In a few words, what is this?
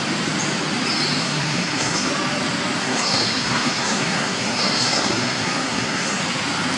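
bird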